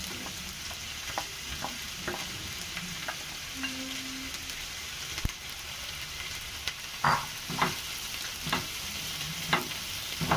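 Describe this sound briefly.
Sliced onions sizzling in hot oil in a non-stick frying pan, a steady hiss.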